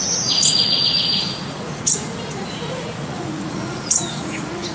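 Birds chirping: short, sharp, high calls about every second and a half, with a buzzy trill about a second in, over a steady low outdoor hum.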